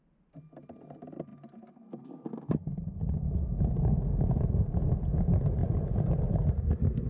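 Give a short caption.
A GoPro being pushed along plastic LEGO track by a LEGO TEE train, rattling and rumbling as it bounces over the rails.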